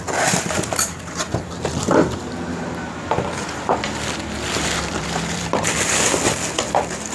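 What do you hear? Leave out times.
Plastic wrapping crinkling and rustling as it is handled and pulled off a new air rifle, with several sharp knocks from the rifle and cardboard box.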